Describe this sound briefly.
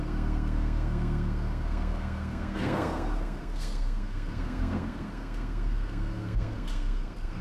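Ford Fiesta MK8 ST's 1.5-litre three-cylinder turbo engine running at low speed through its Scorpion GPF-back exhaust as the car is driven onto a rolling-road dyno.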